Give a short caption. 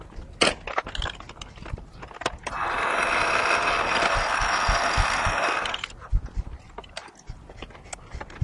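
Metal lathe running with a steady whine.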